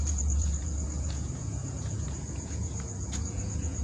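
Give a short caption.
An insect trilling steadily outdoors: a high-pitched, rapidly pulsed trill.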